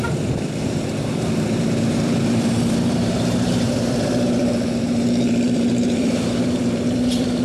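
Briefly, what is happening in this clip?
Engine of a moving road vehicle running steadily while driving, its low hum shifting slightly in pitch, with three brief surges of hiss.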